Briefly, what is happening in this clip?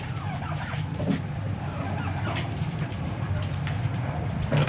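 Chickens clucking and squawking.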